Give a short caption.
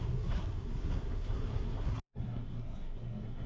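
Boat engine running steadily under way.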